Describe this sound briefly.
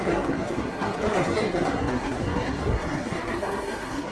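New York City subway train pulling into an underground station, a loud steady rumble with the wheels clattering on the rails.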